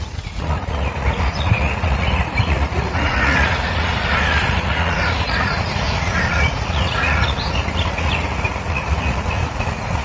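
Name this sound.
bird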